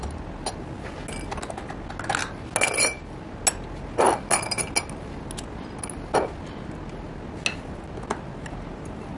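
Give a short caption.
Scattered metallic clicks and clinks of a screwdriver and small steel parts (presser foot, throat plate, feed dogs and their screws) of a Singer 20U33 industrial sewing machine being unscrewed, lifted off and set back in place.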